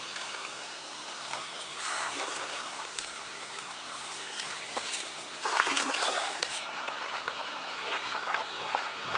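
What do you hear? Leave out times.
Water splashing and lapping around a swimming beagle paddling through a lake's shallows.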